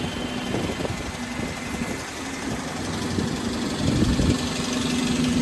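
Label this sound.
engine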